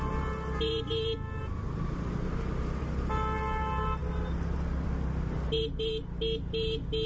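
Vehicle horns honking in city traffic: several horn notes in the first half, then a rapid run of about eight short beeps near the end, over the steady low rumble of a scooter ride.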